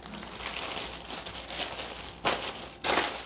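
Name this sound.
plastic bag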